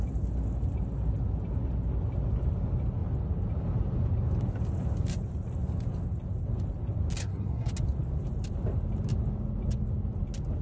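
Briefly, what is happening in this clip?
Road noise inside a moving vehicle's cab in a sandstorm: a steady low rumble.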